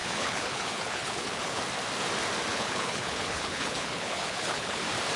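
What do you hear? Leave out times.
Choppy sea washing and splashing among shoreline boulders: a steady rush of surf that swells and eases slightly.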